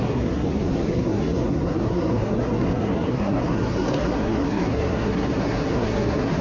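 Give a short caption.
Ocean surf breaking and washing up a sandy beach, a steady rush of water, with wind buffeting the microphone.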